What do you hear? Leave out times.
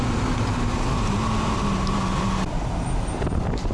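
Car engine and road noise heard inside the cabin, the engine hum shifting pitch in steps.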